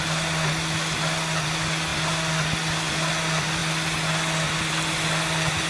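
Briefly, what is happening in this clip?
UP Plus 2 3D printer running as it prints: a steady motor hum and fan whir, with a fainter higher tone pulsing regularly as the extruder head moves back and forth laying down a grid of filament.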